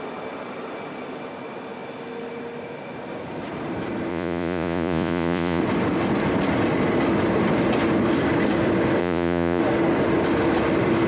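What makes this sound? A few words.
diesel locomotive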